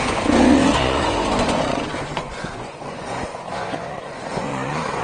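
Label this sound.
dirt bike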